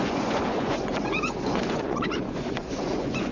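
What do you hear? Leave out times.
Wind rushing over the microphone of a helmet camera on a moving motorcycle, a steady loud rush.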